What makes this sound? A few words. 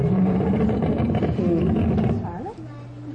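roar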